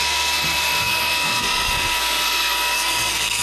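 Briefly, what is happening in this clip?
A handheld power tool spins up and runs at a steady high speed with a steady whine, cutting a section out of a piece of material.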